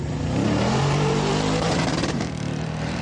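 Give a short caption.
A Ford Focus RS's turbo four-cylinder revs up as it passes.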